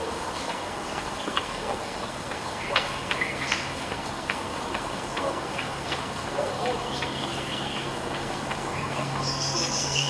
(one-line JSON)
{"title": "水上巷, 埔里鎮桃米里, Nantou County - Morning in the mountains", "date": "2016-03-26 06:39:00", "description": "Morning in the mountains, Bird sounds, Traffic Sound, Frogs chirping\nZoom H2n MS+XY", "latitude": "23.94", "longitude": "120.92", "altitude": "525", "timezone": "Asia/Taipei"}